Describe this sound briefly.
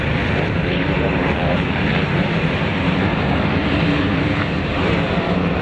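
Motocross motorcycle engines racing, revving up and down as the riders work the throttle and shift gears.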